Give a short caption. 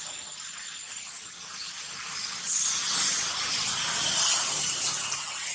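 Outdoor forest ambience.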